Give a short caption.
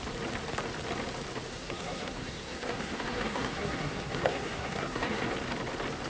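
Steady rain falling on a window.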